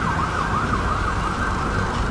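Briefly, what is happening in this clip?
Police vehicle sirens on a fast yelp.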